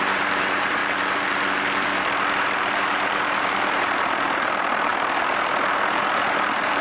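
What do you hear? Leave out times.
Helicopter heard from aboard: a steady engine and rotor hum with a constant rushing noise.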